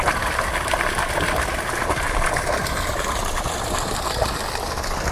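Steady rush of spring water running and pouring.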